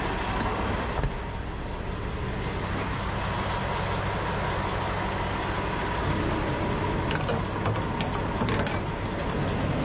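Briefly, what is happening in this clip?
Semi-truck diesel engine idling steadily.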